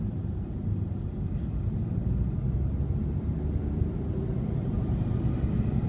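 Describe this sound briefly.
Steady low rumble of a car driving on a freeway, engine and tyre noise heard from inside the cabin.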